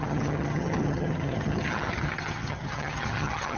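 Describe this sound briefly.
Mountain bikes rolling down a rocky dirt trail: tyres crunching over loose stones and dirt, with many small rattles and knocks from the bikes and wind rumble on the microphone.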